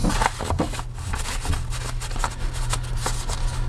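Paper and cardstock being handled: a loose printed piece rustles and scrapes as it is slid into a paper pocket of a handmade junk journal, with a string of small irregular clicks and taps.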